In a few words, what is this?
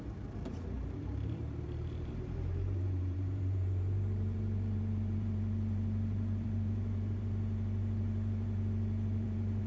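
crane engine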